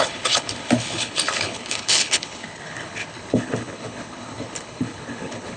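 Card and paper pieces being handled and slid on a craft mat: quick soft rustles and clicks for the first two seconds, then a few faint taps as a glue roller is put to the paper.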